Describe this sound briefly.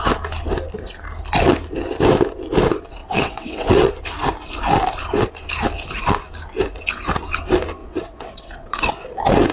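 Close-up biting and chewing of crisp, sesame-topped cookies.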